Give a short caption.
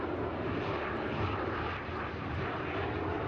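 Loud, steady jet noise from a Danish F-16 fighter's single turbofan engine as it flies display manoeuvres.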